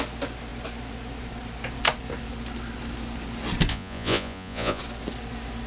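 Cardboard model-kit boxes being handled inside a corrugated shipping carton: a handful of scattered knocks and scrapes, the loudest about three and a half seconds in, over a steady low hum.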